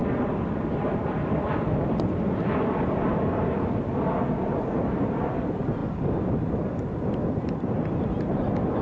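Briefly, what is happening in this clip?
Wind buffeting the camera microphone.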